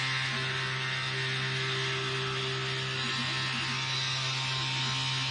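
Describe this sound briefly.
Desktop CNC engraver running steadily, its spindle motor humming and whining under a hiss of cutting. A lower tone wavers up and down in pitch on and off as the axis motors drive the head.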